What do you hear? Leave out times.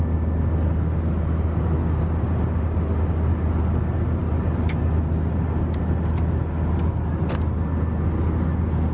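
Steady cabin noise inside an Airbus A319: a constant low drone of engines and rushing air, with a few faint clicks.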